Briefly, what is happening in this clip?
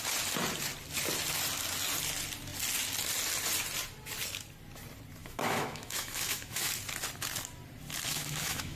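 Plastic courier mailer bag crinkling and rustling as hands open it and pull out the package inside. Scattered sharp clicks and knocks run through it.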